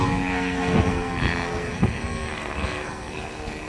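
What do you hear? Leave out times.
Radio-controlled model Yak aerobatic plane flying overhead, its engine and propeller buzzing and rising and falling in pitch as it manoeuvres.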